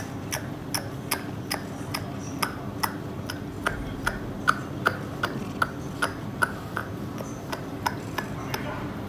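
A steady series of sharp ticks, about two and a half a second, some with a short high note; they stop about a second and a half before the end.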